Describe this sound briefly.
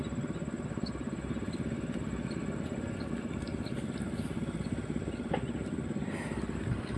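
Steady low rumble of distant motor traffic, with motorcycles in it.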